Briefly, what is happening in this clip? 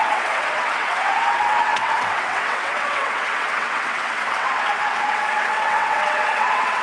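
Large audience applauding steadily, starting right away and holding throughout.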